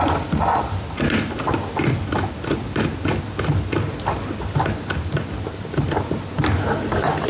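Light, irregular clicks and ticks of a screwdriver turning the terminal screw of a plastic miniature circuit breaker (MCB) while a wire is handled into it, with a few sharper clicks about a second in and near the end.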